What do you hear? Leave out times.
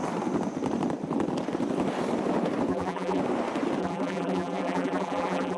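Gauge 1 model train running on the layout's track: a steady rumble of wheels with rapid small clicks over the rails.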